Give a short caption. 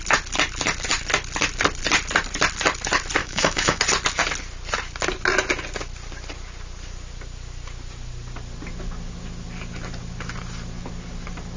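Tarot deck being shuffled by hand.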